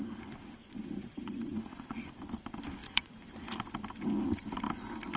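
Rain falling on the water and on a plastic kayak, with scattered sharp taps of drops and one louder tap about two and a half seconds in, over a low, uneven rushing noise.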